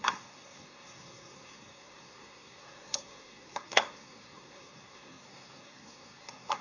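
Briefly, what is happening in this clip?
Small packaging being handled by hand: scattered single taps and clicks from a small box and its lid.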